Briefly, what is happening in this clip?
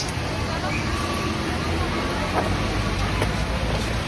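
Roadside street ambience: a steady low rumble of traffic with wind on the microphone, and people talking in the background.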